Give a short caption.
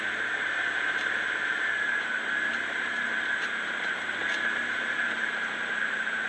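Diesel engine of a tracked New Holland TM130 tractor trail groomer running steadily, with a steady high whine over it.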